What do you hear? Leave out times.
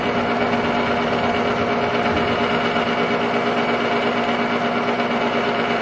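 Technicolor 810 8mm film-loop projector running: a steady mechanical whirr of its motor and film transport, with a constant hum.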